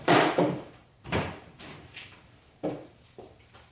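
Plastic picnic cooler, used as a mash tun, set down on a plywood shelf of a wooden brew stand: a loud knock about a quarter second in, a second thump about a second in, then a few lighter knocks.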